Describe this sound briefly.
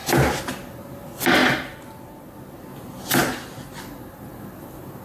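Kitchen knife slicing a vegetable on a plastic cutting board: single sharp knocks of the blade on the board at irregular intervals.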